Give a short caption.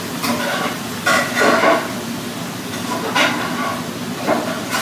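Light rustling and a few scattered soft knocks over a low hiss: the game's plastic mat and cardboard spinner being handled on a tile floor.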